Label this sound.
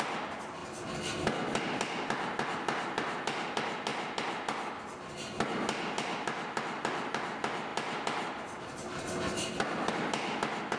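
power hammer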